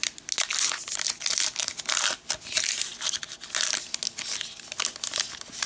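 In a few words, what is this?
card pack wrapper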